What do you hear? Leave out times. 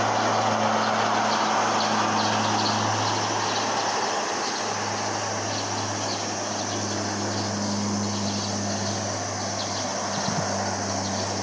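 Insects chirping in a fast, even pulse over a steady low hum.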